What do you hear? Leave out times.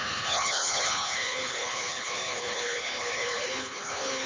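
Handheld rotary tool with a cut-off wheel grinding and cutting into rusted sheet steel.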